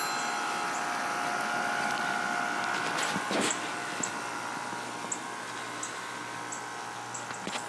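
Steady hum of outdoor air-conditioner condenser units running, strongest early on and fading as the microphone moves away. A sharp knock comes about three and a half seconds in and another near the end. Faint high chirps repeat about twice a second in the second half.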